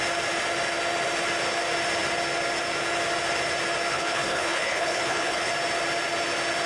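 Aviadvigatel PS-90A turbofan engines of an Ilyushin Il-78M-90A tanker running steadily on the ground: a constant rushing noise with a steady whine at two pitches.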